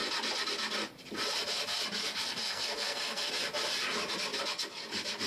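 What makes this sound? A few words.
handsaw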